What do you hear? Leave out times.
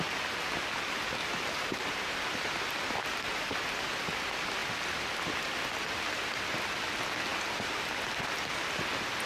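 Steady rain falling on forest leaves and undergrowth.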